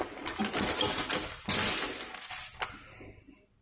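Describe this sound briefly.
Paper rustling in a run of quick, light clicks and taps as a white sheet is handled and set up on a bench.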